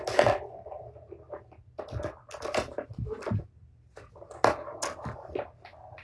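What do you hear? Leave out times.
Kittens at play: an irregular run of clicks, knocks and scrapes from paws batting a plastic ball-track toy and scrambling over the floor.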